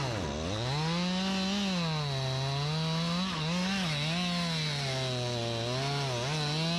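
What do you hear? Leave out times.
Stihl two-stroke chainsaw cutting walnut wood, its engine speed rising and falling over and over as it bogs down in the cut and frees up again.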